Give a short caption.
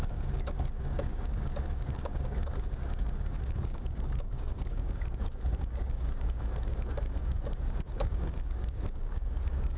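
Car driving slowly along a rough dirt track: a steady low rumble of engine and tyres, with wind buffeting the microphone and scattered small knocks and clicks from the bumps.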